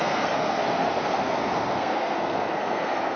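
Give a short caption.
Surf washing on the shore, a steady, even rush of water noise.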